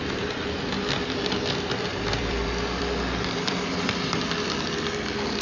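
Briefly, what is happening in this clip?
HO scale model diesel locomotive running along the track, its wheels ticking over rail joints and turnouts, with a steady hum underneath.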